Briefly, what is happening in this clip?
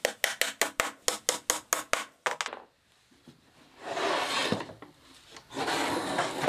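Two long runs of rapid, even hammer blows on a hollow plywood box, each knock ringing through the panels.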